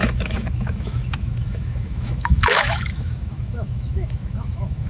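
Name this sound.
bait splash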